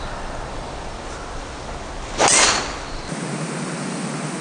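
Driver striking a golf ball off the tee: one sharp crack about two and a half seconds in, with a short ringing tail.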